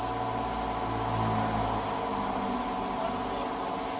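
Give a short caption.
A steady mechanical hum made of several fixed tones that does not change.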